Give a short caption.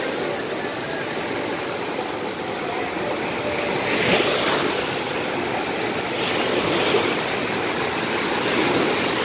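Ocean surf breaking on the shore: a steady rushing wash of waves that swells and falls.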